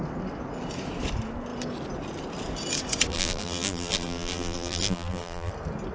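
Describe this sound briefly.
Metal climbing gear (carabiners and protection on the rack and belay) clinking and jingling now and then, with the rope sliding, over a low rumble of wind or handling on the microphone. There are a few dull thumps.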